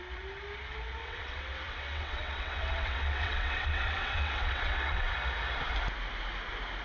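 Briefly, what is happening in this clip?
Orange articulated tram pulling away.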